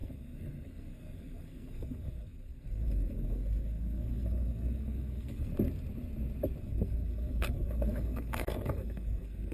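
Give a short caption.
Old Jeep driving slowly down a rutted, muddy trail: a muffled low rumble of the engine and drivetrain, with scattered knocks and rattles as the body jolts over the ruts.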